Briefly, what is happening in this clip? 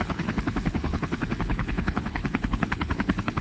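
DJI Phantom quadcopter's motors and propellers whirring steadily, heard from the onboard camera, with a fast, even pulsing.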